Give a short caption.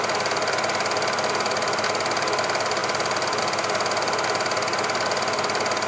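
Super 8 film projector running: a steady mechanical whir and rattle of the film transport, unchanging throughout.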